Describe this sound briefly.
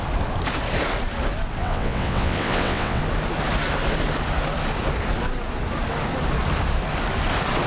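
Ocean surf washing steadily onto a beach, with wind buffeting the microphone.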